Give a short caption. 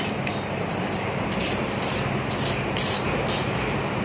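Fingers and fingernails rubbing and scraping the skin off a boiled potato on a steel plate: a run of short scratchy strokes.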